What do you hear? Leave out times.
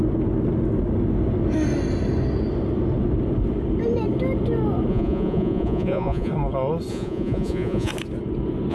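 Steady low rumble of a car's engine and tyres, heard from inside the cabin of a moving car.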